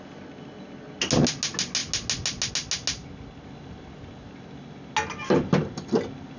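Gas stove burner's igniter clicking rapidly, about seven clicks a second for two seconds, as the burner lights. About two seconds later come a few knocks of a small metal saucepan being set down on the burner's grate.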